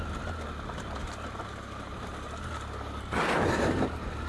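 Triumph Tiger 800 inline-triple engine running steadily as the motorcycle rolls along a gravel trail. A short, loud rushing noise comes about three seconds in.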